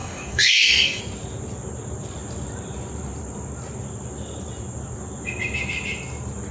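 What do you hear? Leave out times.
Cockatiel giving short, sharp calls.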